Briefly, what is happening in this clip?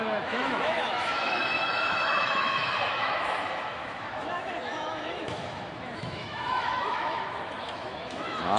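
Volleyball rally in a gym: players and spectators call out and shout throughout, with a few sharp thumps of the ball being hit.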